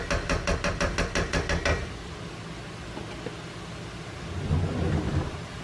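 A white stirring spoon tapped quickly and evenly on the rim of a stainless steel skillet, about a dozen sharp taps at roughly six a second, knocking food off the spoon. A few softer knocks follow near the end.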